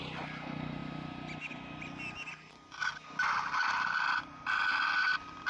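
Electric RC car's drivetrain giving a run of harsh, grating bursts each time the throttle is applied, from about three seconds in. This is a strange noise that the owners put down to the pinion gear meshing too loosely with the spur gear.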